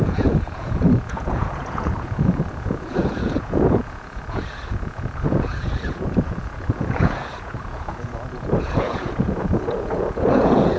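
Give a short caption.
Wind buffeting the microphone and choppy water slapping against a small boat, in irregular gusts and knocks, with a few faint voices.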